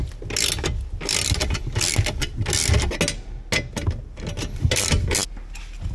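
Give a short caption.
Plastic interior trim around the steering column being pulled loose by hand.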